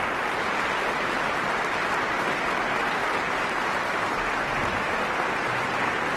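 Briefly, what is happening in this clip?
An audience applauding steadily in a concert hall.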